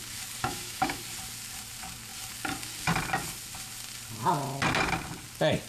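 Diced onion and jalapeño sizzling in a sauté pan while a spatula stirs and scrapes them across the pan, in a series of scraping strokes over a steady sizzle. The loudest strokes come about four and a half seconds in.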